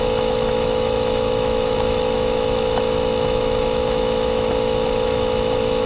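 Steady electrical hum: several constant tones, the strongest fairly low and mid-pitched, over a faint hiss, with one small click near the end.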